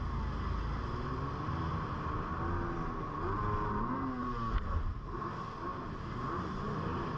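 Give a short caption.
Jet ski engine running at speed, its pitch rising and falling as it rides over boat wake, over a wash of rushing water.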